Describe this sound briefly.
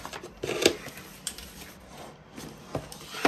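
Packaging being handled while unboxing a mini RC drift truck: rustling, with five or so sharp light knocks and clicks spread through.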